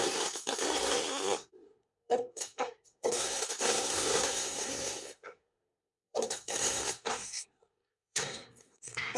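MIG welder arc crackling on stainless steel in repeated trigger bursts: several runs of one to two seconds, with short stuttering tacks and brief silences between them.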